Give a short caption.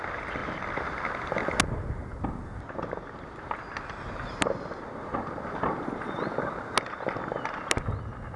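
Fireworks going off: many sharp bangs and crackles at irregular intervals, over steady background noise.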